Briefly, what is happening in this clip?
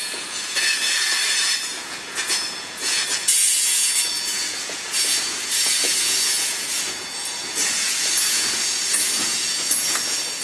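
Loaded steel coke hopper cars of a heavy freight train rolling past, loud and steady. The wheels squeal in several thin, high, steady tones.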